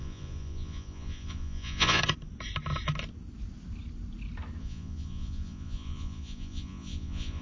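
Steady low rumble of wind and handling on an action-camera microphone. About two seconds in it is broken by two short, loud pitched sounds close together.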